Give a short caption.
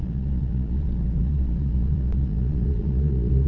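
Boeing 777-200's jet engines spooling up to takeoff thrust, heard from inside the cabin.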